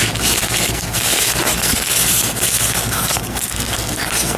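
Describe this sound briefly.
Paper mailing envelope being torn and pulled open by hand, an irregular crinkling and rustling with sharp little crackles throughout.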